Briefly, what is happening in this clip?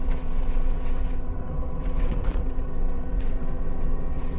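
Diesel engine of a heavy land-clearing machine running steadily under load.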